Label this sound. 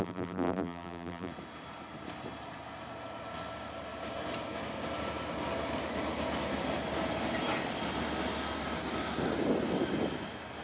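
train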